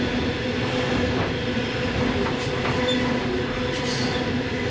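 Loaded coal train's hopper wagons rolling past: a steady rumble of steel wheels on rail with a continuous hum. Brief high wheel squeals come about halfway through and again near the end.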